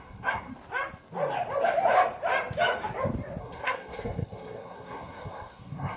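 Dogs barking: several short barks about half a second apart, then a denser run of barking about a second in, softer toward the end.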